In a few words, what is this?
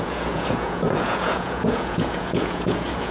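mixing bowl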